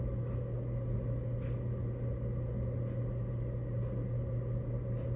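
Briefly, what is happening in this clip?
Steady white-noise hum, a constant low drone with a few thin steady tones over it, with faint scattered clicks here and there.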